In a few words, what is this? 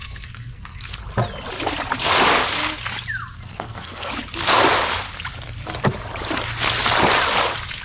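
water splash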